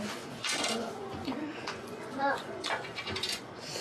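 A series of sharp plastic clicks and clacks as caps are twisted off small plastic bottles and set down on a glass tabletop. The loudest click comes just over half a second in.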